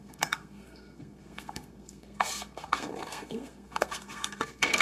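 Green jiggly slime with a few foam beads being poked and pressed by fingers, making small sharp clicks and pops. There is a longer squishing stretch about two and a half seconds in. Near the end comes a louder rustle as the plastic slime tub is handled.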